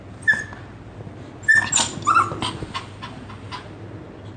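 Lhasa apso puppy whimpering: a short high whine about half a second in, then two or three more in the middle, with a few light clicks between.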